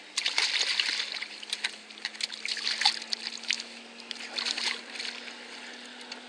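Hooked smallmouth bass thrashing at the surface beside the boat: irregular bursts of splashing for about four and a half seconds, settling to quieter water near the end.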